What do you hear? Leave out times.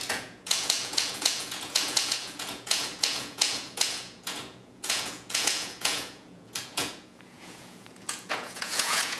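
Olivetti Studio 44 manual typewriter being typed on: quick runs of sharp key and typebar strikes, broken by a couple of short pauses.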